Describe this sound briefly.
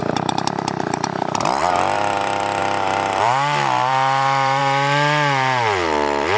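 Two-stroke chainsaw bucking a felled sweet gum log.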